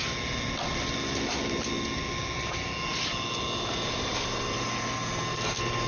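Electric rotisserie motor turning the spit with a low steady hum, with a few light clicks and plastic crinkles from a zip-top marinade bag and basting brush being handled.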